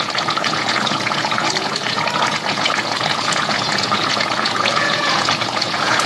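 Chicken tikka masala gravy simmering in a wide pot: a steady, even bubbling crackle.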